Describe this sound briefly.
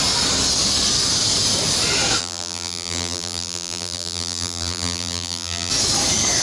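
Steady, high-pitched buzz of an insect chorus, over a low background rumble.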